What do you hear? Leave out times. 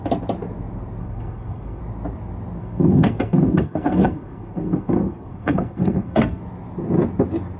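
Car window regulator and its cables knocking and clicking against the metal inner door panel as it is worked by hand into the door cavity.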